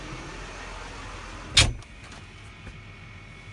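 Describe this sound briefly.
New Holland tractor engine running steadily, heard from inside the cab.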